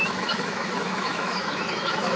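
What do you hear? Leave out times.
Scattered short chirps of wild birds over a steady outdoor background hiss.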